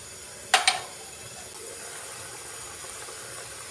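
Gravy boiling in a pan, heard as a faint, steady hiss, with a short, sharp double click about three-quarters of a second in.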